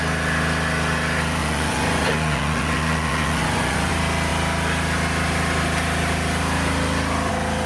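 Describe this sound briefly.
Rebar bending machine running steadily with a low, even drone.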